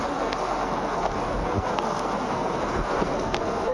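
Whitewater rapids rushing around an inflatable kayak in a steady loud wash of water, mixed with wind on the microphone, with a few light splashes or knocks.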